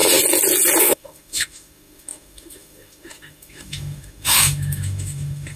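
Noodles slurped into the mouth, loud for about a second and a half and then cut off suddenly, followed by quiet chewing with a few small clicks. About four and a half seconds in comes a second, shorter slurp over a low hum.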